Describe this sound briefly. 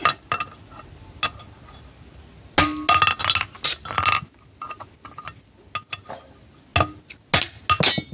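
Sharp metallic clinks and knocks in several bursts: a hammer and socket tapping on a Tata 709 cylinder head's valve spring retainers, and the steel valve springs, retainers and collets being lifted off and set down.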